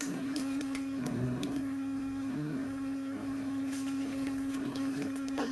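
A steady low hum with a few faint soft clicks as a lump of borax slime is squeezed and stretched by hand.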